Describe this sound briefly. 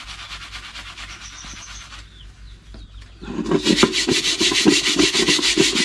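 Steel-wool scouring pad scrubbing soot off the bottom of a blackened metal cooking pot with bar soap.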